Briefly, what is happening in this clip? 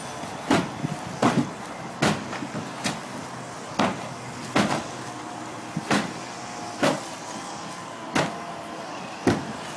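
Firefighter's axe chopping into plywood roof decking.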